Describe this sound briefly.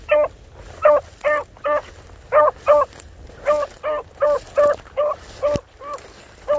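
Beagle barking on the move.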